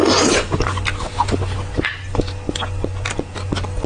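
Close-miked wet eating of soft beef bone marrow: a short slurp just after the start, then a run of small sticky mouth clicks from chewing, over a low steady hum.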